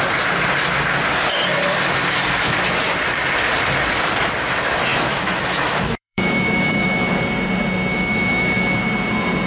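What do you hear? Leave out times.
Automated fish-packing line machinery running with a dense, steady clatter and scattered clanks.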